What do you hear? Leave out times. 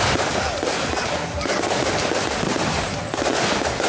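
Fireworks going off: a dense, unbroken crackle of many small bangs with no pause.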